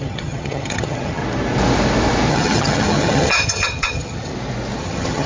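Ceramic dishes and cutlery clinking and knocking on a granite countertop while food is plated for weighing: a few light knocks, then a quick cluster of ringing clinks about three and a half seconds in, over a steady low hum.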